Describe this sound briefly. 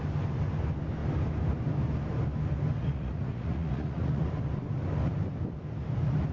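A ship's engine and propeller running with a steady low rumble under the wash of water churning in its wake through broken ice, with wind buffeting the microphone.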